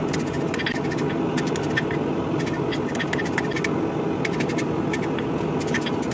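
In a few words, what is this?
hammer on anvil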